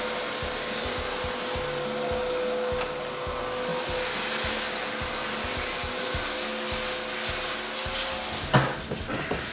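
Upright vacuum cleaner running, its hose wand drawn along the floor at the baseboard: a steady motor noise with a steady whine. It stops about eight and a half seconds in, and a few knocks follow.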